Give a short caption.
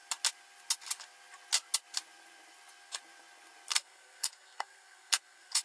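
Irregular sharp clicks, snaps and clinks as a laptop battery pack's plastic case is pried apart with a screwdriver and its 18650 lithium-ion cells are pulled out, their metal tabs worked free and the cells set down. A faint steady hum runs underneath.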